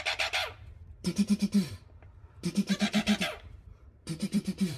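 Monk parakeet giving harsh, rapid chattering squawks in four bursts, each a fast run of pulses that drops in pitch at the end, as a finger pokes at it.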